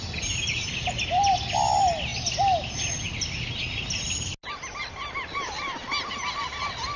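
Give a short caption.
A dense chorus of small birds chirping and singing.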